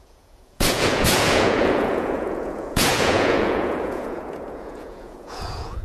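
K05 firecrackers exploding: two bangs about half a second apart, then a third about two seconds later, each trailing off in a long echo.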